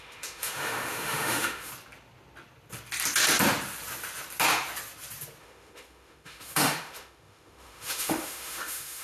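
Cardboard boxes and packing being handled: a rustle, then four sharp knocks and scrapes as boxes are moved and rummaged through.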